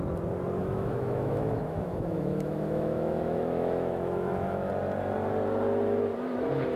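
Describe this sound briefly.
A rally car's engine revving hard as the car comes through the stage.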